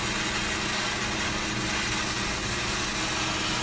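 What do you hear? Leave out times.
Oxy-fuel heating torch flame hissing steadily while it heats a steel bar, with a low steady hum underneath.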